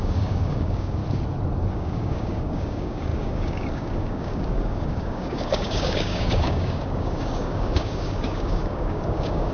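Wind buffeting the microphone as a steady low rumble, with choppy water lapping against a bass boat's hull and a few small knocks.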